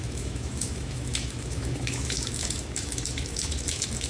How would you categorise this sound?
Sound effects > Natural elements and explosions